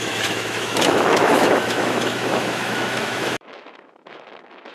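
Vehicle running as it drives, heard from inside the cab: a steady low engine hum under loud road noise. About three and a half seconds in it cuts off abruptly to quieter, gusty wind on the microphone.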